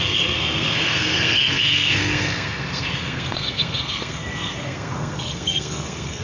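Road traffic at a busy junction: a steady rumble of engines, with several short, high-pitched tones over it, the loudest about one and a half seconds in.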